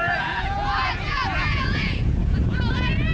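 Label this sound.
shouting voices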